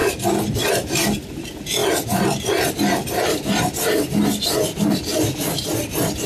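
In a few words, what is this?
knife sharpener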